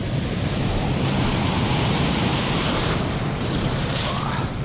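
Ocean surf breaking and its foamy wash running up and over the sand, with wind rumbling on the microphone. The wash swells louder about three seconds in.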